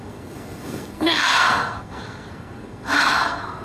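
A young woman's voice sighing twice, breathy exhalations about a second in and again about three seconds in, the first the louder.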